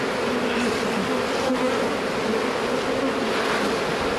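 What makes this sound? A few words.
honeybee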